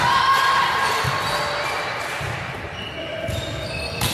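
Volleyball rally in an echoing sports hall: the ball is struck back and forth, with thuds and a sharp, loud hit about four seconds in. Brief squeaks and short calls come in between.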